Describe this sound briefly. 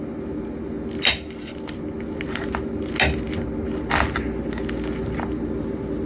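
Kitchenware clinking.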